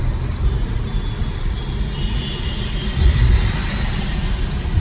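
A car driving along a road: a steady low rumble of road and engine noise.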